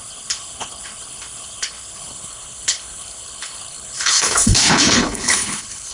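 Wooden Quadrilla marble-run pieces knocking together with a few light clicks, then falling and crashing to the floor in a loud clatter with a thump, a little over three and a half seconds in.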